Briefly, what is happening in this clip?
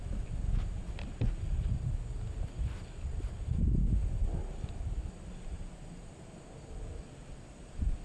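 Wind buffeting the microphone, with a few light clicks.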